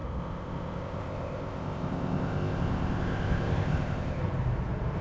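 Porsche 964 Turbo's turbocharged flat-six accelerating, heard from inside the cabin, with the turbo audible over the engine. The pitch climbs for about three seconds and the sound gets louder, then drops just after four seconds in.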